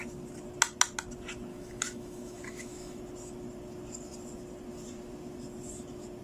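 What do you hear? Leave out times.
Pink plastic toy makeup compact being handled and clicked open by hand.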